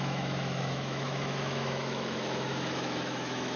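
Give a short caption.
Turbocharged International Harvester diesel tractor at full throttle under heavy load, pulling a weight-transfer sled.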